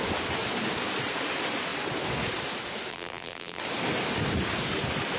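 Wind buffeting the microphone over open sea, with waves washing below a floating raft; a rumbling, gusty noise.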